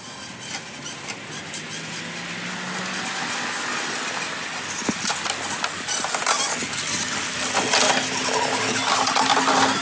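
Scale RC rock crawler's electric motor and gearbox whining faintly at low speed, with a run of crackles and clicks as the tyres and chassis work over dry leaves and rocks. One sharp knock comes about five seconds in, and the crackling gets busier near the end.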